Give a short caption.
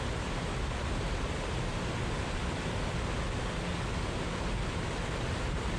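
Steady, unbroken rushing roar of a nearby waterfall, with a fluttering low rumble underneath.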